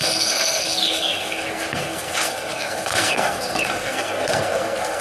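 Futnet ball being kicked and bouncing on the hard court during a rally: a few sharp separate thuds, the loudest about three seconds in.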